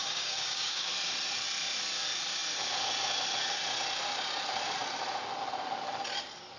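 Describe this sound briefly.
Abrasive chop saw cutting through steel exhaust tubing, a loud, steady grinding with sparks flying off the wheel.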